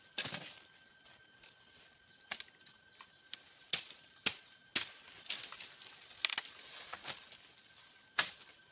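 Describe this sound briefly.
A steady high-pitched insect chorus buzzing.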